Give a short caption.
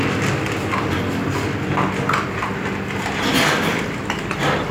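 Several dogs eating dry kibble from a shallow metal tray, with irregular crunching and sharp clicks of kibble against the metal.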